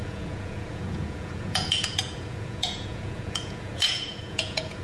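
Glass and cutlery clinking against ceramic dishes: about eight sharp, briefly ringing taps, the loudest about two seconds and four seconds in.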